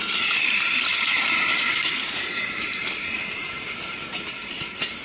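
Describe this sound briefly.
A small mechanism whirring with light clicks.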